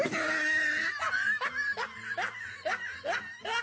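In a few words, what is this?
laughter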